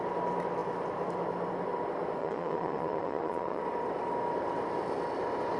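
DB class 364 (V 60) diesel shunting locomotive running steadily as it creeps forward at walking pace, its engine drone carrying a thin high whine.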